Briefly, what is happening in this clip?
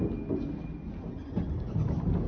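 Footsteps up stone steps and onto a tiled floor, under a steady rumble of handheld-phone movement noise.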